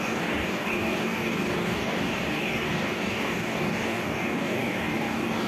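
Steady running noise of a passenger train moving slowly out of the station, heard from aboard the carriage, over a steady low hum.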